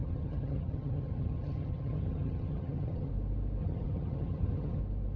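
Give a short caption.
Inside a MAN Lion's City 12C EfficientHybrid city bus under way.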